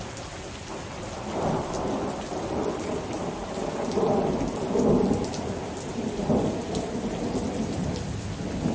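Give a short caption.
Steady heavy rain with thunder.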